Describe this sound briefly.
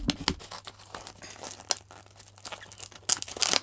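Plastic packing tape on a cardboard box being slit with scissors and torn open: scraping and crackling as the blade runs along the seam.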